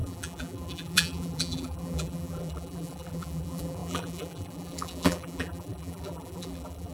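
Scattered small clicks and taps of a wire and hands knocking against the motorcycle's metal parts while the wire is fished down into place, with two sharper clicks about one and five seconds in. Under them a low steady hum stops about four seconds in.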